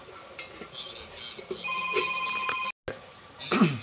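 Stainless steel bowl ringing with a clear metallic tone of several fixed pitches for about a second after a light knock, cut off suddenly; soft metal handling clinks before it.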